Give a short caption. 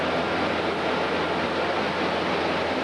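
Steady, unchanging din in a crowded hall, with a constant low hum underneath and no distinct events.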